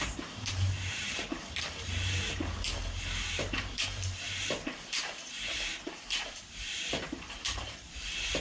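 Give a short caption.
Hand tools and metal parts clicking, knocking and scraping at a bicycle's rear hub and frame during rear-wheel work.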